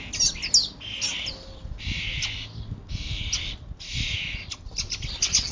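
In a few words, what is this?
starling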